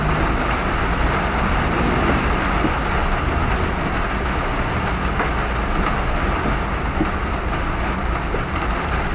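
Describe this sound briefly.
Heavy rain falling in a steady hiss.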